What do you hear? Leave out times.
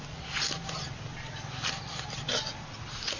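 Kitchen prep sounds.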